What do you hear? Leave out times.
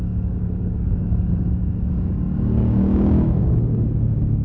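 KTM 890 Duke R's parallel-twin engine under riding load.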